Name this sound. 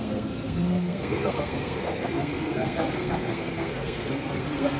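voices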